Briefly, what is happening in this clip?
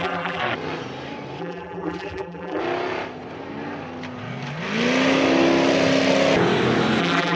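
Ultra4 off-road race cars' engines revving and accelerating hard, the pitch rising and falling, with the sound changing abruptly several times.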